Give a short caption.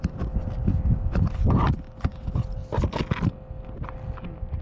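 Handling noise right at the camera: an irregular run of knocks, taps and rubbing as a hand grips and moves it and brushes the snow around it, over a faint steady tone.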